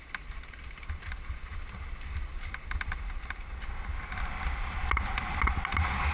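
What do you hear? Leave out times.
Specialized Big Hit 3 mountain bike riding fast over a rough gravel and dirt track, heard from a helmet-mounted camera: tyre rumble and wind noise with frequent sharp knocks and rattles from bumps.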